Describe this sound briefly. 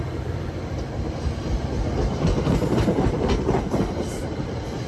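NJ Transit commuter train of single-level coaches rolling past with a steady rumble of wheels on rail.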